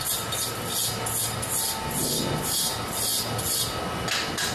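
A hand brush scrubbing back and forth on an aluminium frame tube, about two or three rasping strokes a second, to clean the joint before welding. Near the end come two sharp clicks.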